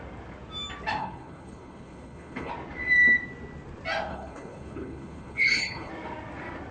The last ferryboat of the day has vehicled the passengers from work back up the bosphorus, leaving the pontoon alone, floating on black water. the wind is harsh and cold, the winter is near, and so the pontoon sings...
18 October 2010